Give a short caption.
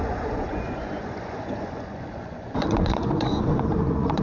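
Bass-boat outboard motors idling slowly through a harbor, a steady low rumble with water around the hull.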